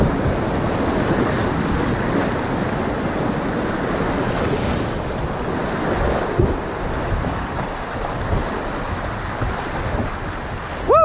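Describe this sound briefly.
Whitewater rushing and splashing around a kayak as it runs down a creek rapid, heard close to the water.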